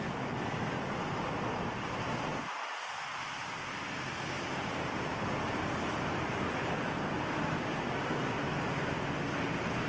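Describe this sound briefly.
Steady rushing noise of wind outdoors.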